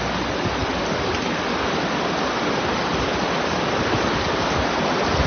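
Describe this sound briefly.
Steady, even rushing outdoor background noise at the water's edge.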